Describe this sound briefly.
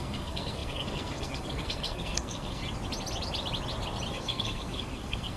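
Songbird nestlings begging with a dense, continuous stream of rapid high chirps.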